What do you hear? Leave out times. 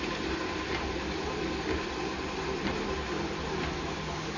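Veneer rotary peeling lathe running, its electric motors and chain drives turning while the knife peels a log into a sheet of veneer, with a few sharp knocks.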